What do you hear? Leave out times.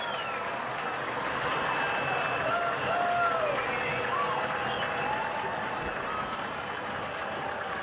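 Stadium crowd cheering and applauding: a steady wash of clapping with scattered shouts rising out of it.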